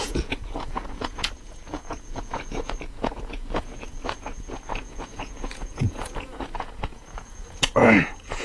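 Close-miked chewing of chicken gizzard curry with rice: a steady run of wet mouth clicks and smacks as the chewy gizzard is worked between the teeth. A short murmur-like voice sound comes near the end.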